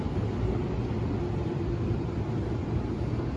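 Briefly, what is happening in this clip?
Tobu 50090 series electric train pulling away into the distance.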